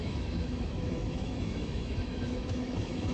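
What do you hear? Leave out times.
Loaded freight train of tank cars and a covered hopper rolling past close by: a steady rumble and clatter of steel wheels on the rails, with a few sharp clanks.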